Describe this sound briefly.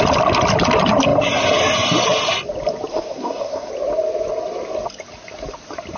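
Scuba diver breathing underwater through a regulator.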